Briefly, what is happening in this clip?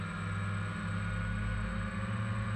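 Quadcopter's electric motors and propellers running, heard through a GoPro mounted directly on the frame. It is a steady, loud multi-tone whine whose pitch drifts up and down as the throttle changes.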